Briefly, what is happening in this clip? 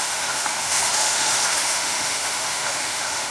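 Hot oil in a metal kadai sizzling and bubbling as slices of boiled taro root (colocasia) are dropped in by hand to deep-fry.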